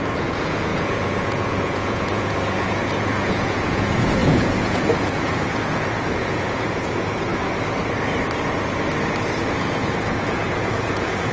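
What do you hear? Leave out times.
Dump truck driving at a steady pace, its engine running with tyre and road noise throughout.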